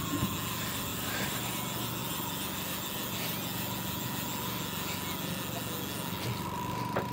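Yamaha outboard motor running slowly at trolling speed: a steady low hum with a faint whine that drops slightly in pitch within the first second, then holds.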